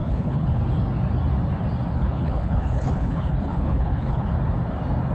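Outdoor backyard ambience: a steady low background rumble with faint, scattered bird chirps, including one short high chirp about halfway through.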